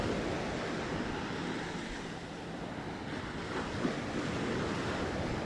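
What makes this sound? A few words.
ocean waves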